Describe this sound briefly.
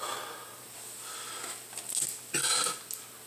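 A couple of soft rustles.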